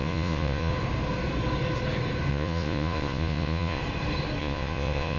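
Dubai Metro train running at speed, heard from inside the carriage: a steady low rumble with a constant hum over it.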